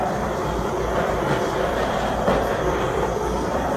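Heat gun blowing a steady rush of hot air over wet poured acrylic paint to pop air bubbles in it.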